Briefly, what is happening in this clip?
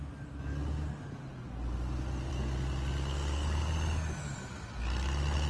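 Caterpillar D6R XL bulldozer's diesel engine working under load.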